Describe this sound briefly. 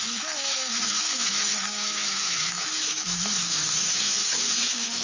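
Cut wax gourd pieces sizzling steadily in hot oil in a karahi, freshly added to the pan and being stirred.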